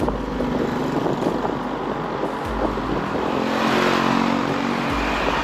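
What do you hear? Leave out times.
Road traffic: a vehicle passes close by.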